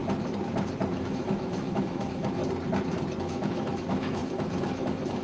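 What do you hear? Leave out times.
Stovetop Stirling engine driving a 12-inch, five-bladed fan, running steadily with a quiet hum and a rapid, even mechanical ticking.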